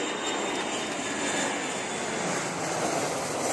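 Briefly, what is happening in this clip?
Boeing 737-500's CFM56-3 turbofan engines at takeoff power as the jet climbs out.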